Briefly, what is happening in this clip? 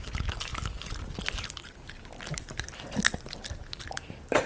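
Dogs crunching and chewing popcorn close to the microphone: irregular crisp crunches.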